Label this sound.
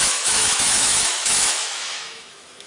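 air wrench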